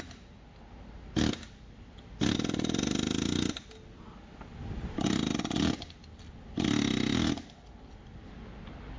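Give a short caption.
Snap-on PH3050B pneumatic air hammer firing in short, loud bursts, about ten of them.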